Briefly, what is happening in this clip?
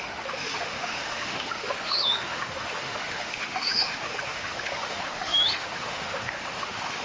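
Steady rushing of stream water with birds chirping over it in short, scattered calls.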